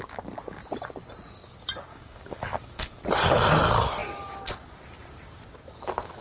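Metal tongs click and scrape on a wire grill grate as a piece of meat is lifted off, the loudest moment about halfway through. A cat meows faintly now and then in the background.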